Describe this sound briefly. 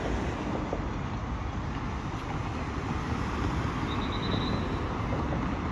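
Steady road traffic noise from cars passing on a city street below.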